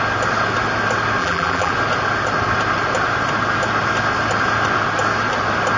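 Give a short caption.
Steady running noise like an idling engine.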